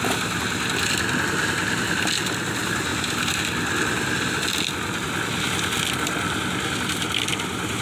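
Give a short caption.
Drum concrete mixer running steadily, its load of concrete churning in the drum, with scattered clanks and scrapes of buckets being filled with wet concrete.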